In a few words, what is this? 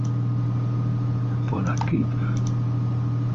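computer mouse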